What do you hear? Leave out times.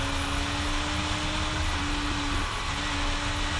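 Suzuki GSX-R1000 inline-four engine running hard through a series of curves, its note rising and falling with the throttle and jumping in several abrupt steps, under constant heavy wind rush on the onboard camera's microphone.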